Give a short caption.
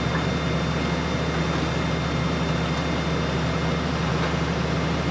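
Heavy-equipment diesel engine running close by at a steady, unchanging speed, a low hum with no revving.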